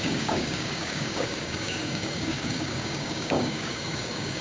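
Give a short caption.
Marinated chicken legs shallow-frying in hot oil in a nonstick pan.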